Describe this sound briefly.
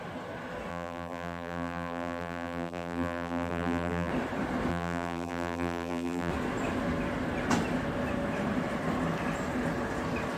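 2TE116 two-section diesel locomotive passing close by, its 16-cylinder diesel engines running with a steady low hum that grows louder as it comes alongside.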